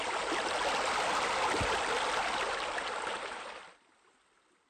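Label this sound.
rushing noise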